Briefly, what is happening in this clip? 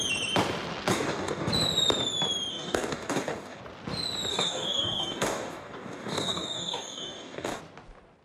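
New Year's Eve fireworks.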